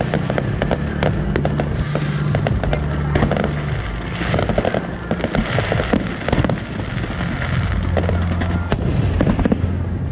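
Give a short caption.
Aerial fireworks display: shells bursting with many irregular bangs and crackles, coming thick and fast over a steady low rumble.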